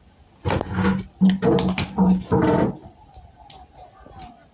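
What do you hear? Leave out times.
Knocks and thuds in a small goat shed as Ajmeri goats shift about on the concrete floor.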